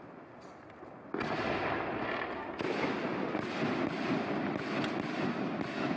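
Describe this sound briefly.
Fireworks display.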